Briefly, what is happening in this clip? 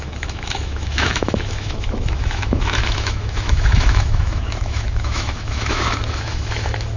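A thin plastic nursery bag crinkles and tears as it is pulled off a seedling's root ball, with scattered crackles and clicks of handling.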